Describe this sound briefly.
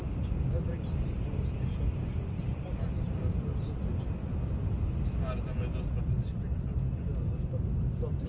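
Steady low rumble and hiss inside the passenger cabin of a Shinkansen bullet train running at about 240 km/h.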